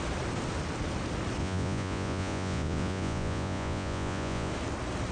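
Wind buffeting the microphone on an open ship's deck, mixed with rushing harbour water: a steady, loud noise with a heavy, uneven low rumble that starts suddenly.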